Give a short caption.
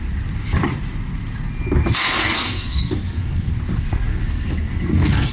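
Dennis Elite 6 refuse truck running at the kerb while its Terberg OmniDEL bin lift tips wheelie bins: a steady low engine drone under repeated knocks and clatter of plastic bins and lids being wheeled, hooked on and lifted.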